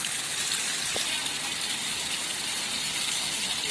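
Steady rush of a fast-flowing river.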